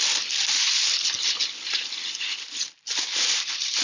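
White tissue paper packing rustling and crinkling as it is pulled out of a box by hand. The rustle is loudest in the first second or so, and it cuts out briefly just before three seconds in.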